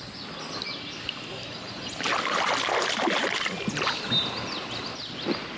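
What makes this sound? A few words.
fish splashing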